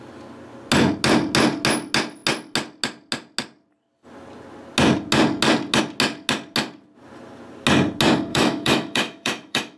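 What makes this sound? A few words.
hammering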